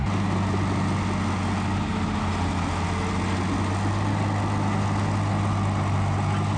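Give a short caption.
Heavy earthmoving machine's diesel engine running steadily.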